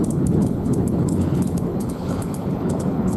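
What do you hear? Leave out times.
Loud, steady rumble of vehicles driving on the ferry's vehicle deck overhead, echoing through the hold. Over it comes a run of quick, light clicks as a motorcycle tie-down strap is worked and tightened.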